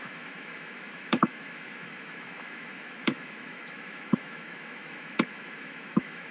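Computer mouse clicking: a quick double click about a second in, then five sharp single clicks spaced about a second apart.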